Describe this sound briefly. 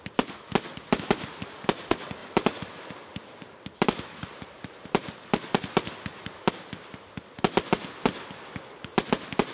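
A 100-shot 1.3G fireworks cake firing blue and silver fish mines to gold chrysanthemum.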